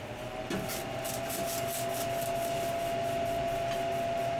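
Electric blower motor, likely the room heater's, whirring up to speed: its pitch rises, then holds as a steady hum. A couple of light clicks come from cards being handled.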